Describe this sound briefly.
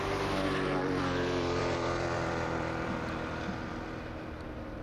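A vehicle passing by.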